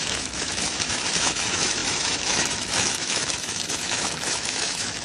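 Thin plastic bread bag of English muffins crinkling and rustling in a hand as a muffin is pulled out: a steady, dense crackle of many tiny snaps.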